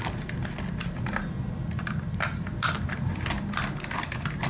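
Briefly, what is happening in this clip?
Small Phillips screwdriver backing screws out of a plastic RC car body: faint scattered clicks and taps of the driver and plastic parts.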